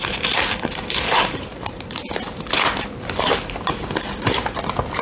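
Foil wrapper of an Upper Deck hockey card pack being torn open and crinkled by hand while the stack of cards is pulled out, in a series of irregular crackling rustles.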